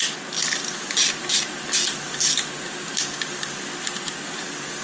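Hand ratchet worked in short strokes, a quick run of clicks and rasps that stops about three seconds in, as it runs in the new bolts holding the IMS bearing flange on a Porsche 996 engine.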